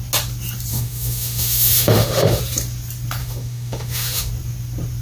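Soft rubbing and small taps as a white glue bottle's nozzle squeezes glue onto a wooden craft stick on a tabletop, with two duller knocks about two seconds in.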